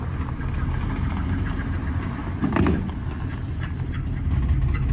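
Ford Edge's 3.5-litre Cyclone V6 running with a low rumble, its bottom end failing from a main or rod bearing shedding metal. One sharp, loud bang comes a little under three seconds in.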